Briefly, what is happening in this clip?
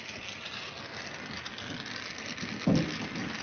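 Gas torch flame hissing steadily while it heats a metal bar clamped in a vice before bending. A few light knocks.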